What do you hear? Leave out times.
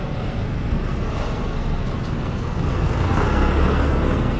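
Motor vehicle driving on a mountain road.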